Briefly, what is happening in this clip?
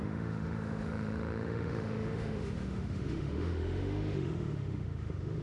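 Motorcycle engine running as the bike rides through mud and ruts.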